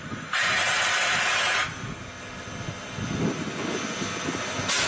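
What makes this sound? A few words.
steam locomotive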